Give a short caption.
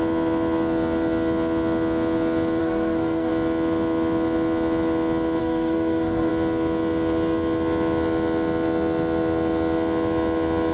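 Boeing 737's CFM56 turbofan engines at climb power, heard inside the cabin beside the wing: a steady rushing drone with several steady whining fan tones over it.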